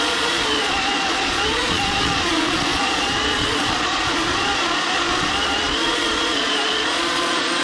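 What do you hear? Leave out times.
Ryobi battery-powered chainsaw cutting through a thick log: a steady motor whine with the chain chewing through wood, its pitch dipping and wavering as the bar loads up in the cut.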